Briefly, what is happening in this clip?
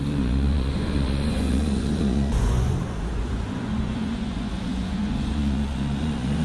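Diesel engine of a single-deck bus pulling past close by, a low note whose pitch rises and falls in steps as it works through the gears.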